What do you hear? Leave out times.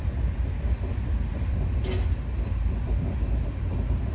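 Steady low rumble of a moving passenger train heard from inside the coach: wheels and running gear noise carried through the floor and body.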